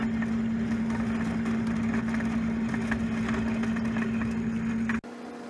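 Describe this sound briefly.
Horizontal metal-cutting bandsaw running with its blade sawing through a thick 7075 aluminum bar, a steady machine noise.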